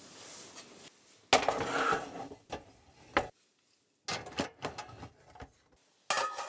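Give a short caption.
Camp-cooking sounds around a small stainless pot on a portable gas stove: a plastic water jug and the pot being handled with clinks and clatter, and water poured into the pot.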